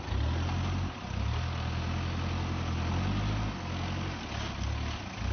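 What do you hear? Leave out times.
Kia Sportage 4x4's engine running at low revs while crawling over rough logging-trail debris, its note swelling and dipping as the throttle is worked. There are a couple of brief knocks.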